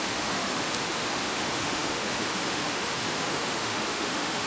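Steady rushing of a small rocky stream flowing over stones.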